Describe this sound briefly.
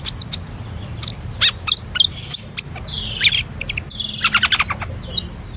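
Asian glossy starling (Aplonis panayensis) singing a varied run of sharp chirps, clicks and whistled notes.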